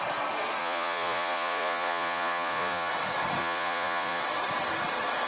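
Standing narrow-gauge steam tank locomotive hissing steam steadily, an even, unbroken hiss.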